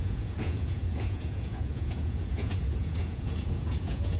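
Passenger train moving slowly, heard from aboard: a steady low rumble with irregular sharp clicks of the wheels over rail joints and points.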